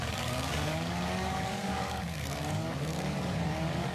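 Several demolition derby car engines revving hard at once, their overlapping pitches rising and falling as the cars ram and shove one another.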